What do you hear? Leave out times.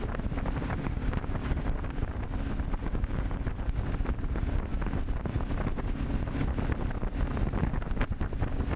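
Ski boat engine running steadily at towing speed, mixed with wind buffeting the microphone and the rush of the wake.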